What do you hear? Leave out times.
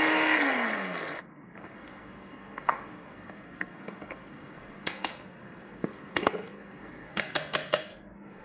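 Electric spice chopper grinding whole dry spices to powder.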